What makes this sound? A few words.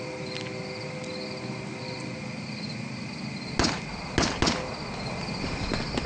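gunshot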